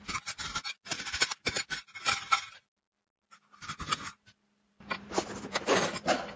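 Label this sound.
hammer and washers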